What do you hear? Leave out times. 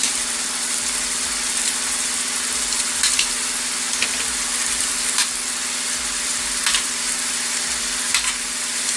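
Wine, lemon and butter sauce boiling hard in a frying pan around shrimp.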